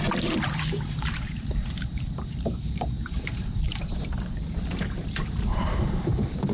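A jack crevalle thrashing in a landing net as it is hauled out of the water into a small boat: scattered splashes, knocks and rattles against the hull. Two sharper knocks come near the end, the second the loudest, as the net comes down on the boat's floor.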